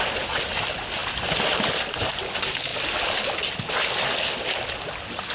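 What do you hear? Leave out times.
Water splashing, sloshing and spattering as African elephants wade, drink and spray water in a shallow waterhole, in many short irregular splashes.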